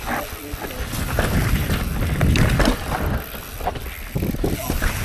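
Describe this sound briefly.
Mountain bike descending a rough, rocky dirt trail: tyres rumbling and crunching over rock and ground, with the frame and parts rattling and repeated knocks from impacts.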